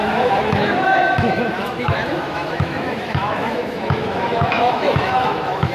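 A ball bouncing or being struck repeatedly: short low thuds about every two-thirds of a second, under the chatter of spectators.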